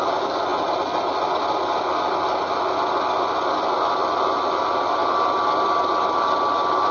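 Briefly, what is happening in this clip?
Sound-decoder recording of a British Rail Class 58 diesel locomotive's engine idling, played through a model locomotive's small speakers.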